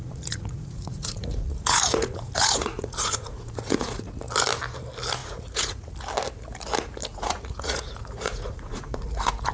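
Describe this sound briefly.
Close-miked chewing of raw bitter gourd and green papaya salad.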